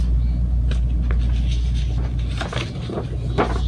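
Pages of a paperback picture book being handled and turned: faint paper rustles and a few soft taps, over a steady low hum.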